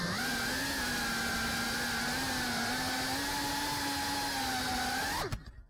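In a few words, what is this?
drone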